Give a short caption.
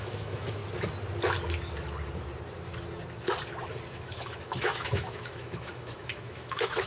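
Shallow paddling-pool water splashing and dripping as several dogs wade through it and dip their muzzles in.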